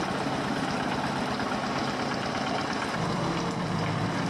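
Truck engine running low and steady, growing louder about three seconds in as it comes nearer, over a steady background hiss.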